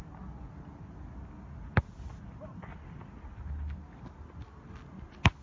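A football kicked hard twice, about three and a half seconds apart: two sharp thuds, the first about one and a half seconds in and the second near the end. Low wind rumble on the microphone underneath.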